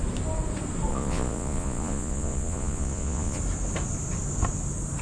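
Insects droning as a steady, high-pitched buzz, with a short knock right at the start and a few faint clicks over a low rumble.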